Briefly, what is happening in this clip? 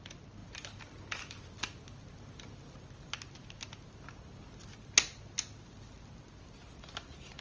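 Lego M1911 replica pistol being handled: scattered plastic clicks and rattles from its brick-built slide and parts.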